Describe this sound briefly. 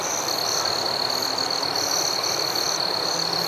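Night chorus of frogs and insects: a continuous high trill with quick pulsing calls above it and fainter repeating calls lower down, steady throughout.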